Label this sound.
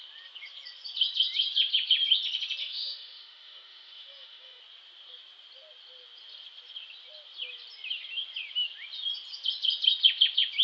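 bird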